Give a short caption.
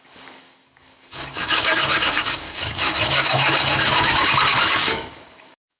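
Hacksaw cutting through a thin metal rod held in a bench vise, a run of quick rasping strokes.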